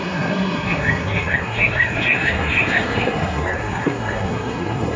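A songbird chirping faintly over steady outdoor background noise: a quick run of short rising chirps, then a few softer falling notes near four seconds in.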